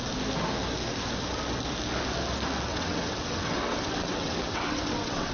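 Batter and cheese sizzling steadily on a hot cast-iron fish-shaped bungeoppang griddle, with a soft thump just after the start.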